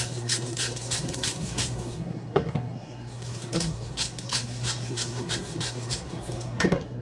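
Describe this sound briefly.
Hand-twisted salt grinder turned over fish, a fast run of ratcheting grinding clicks in two spells.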